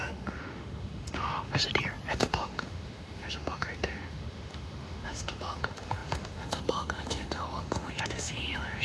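A man whispering softly, with scattered light clicks and rustles close to the microphone.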